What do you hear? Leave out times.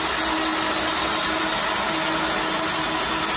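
Belt grinder running with a steel knife blade pressed against its abrasive belt, profile grinding.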